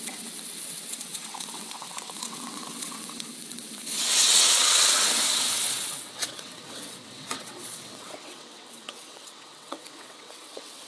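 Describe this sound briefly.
Rice grains frying in hot oil in a steel pan.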